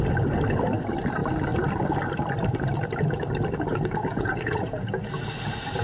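Scuba diver's exhaled bubbles rushing and crackling underwater, with a low rumble, then a higher steady hiss coming in about four and a half seconds in.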